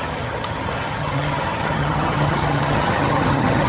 Soundscapes > Urban
Splott - Distance Scrambler Cars Bikes - Railway Street
fieldrecording, splott, wales